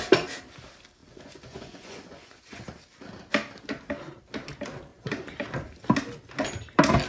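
Automatic transmission being worked loose from the back of the engine by hand, with scattered metal clunks, knocks and scrapes and a few sharper knocks.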